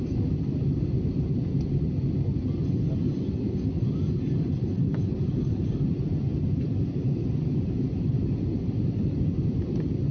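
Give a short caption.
Cabin noise of a jet airliner in flight: a steady low rumble of engines and rushing air that does not change.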